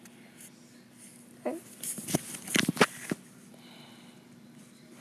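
A quick cluster of taps and knocks, several within about a second and a half, from fingers tapping on the tablet's touchscreen, over a faint steady hum.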